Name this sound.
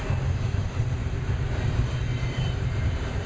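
freight train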